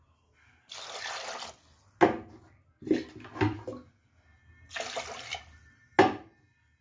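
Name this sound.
stirring buttermilk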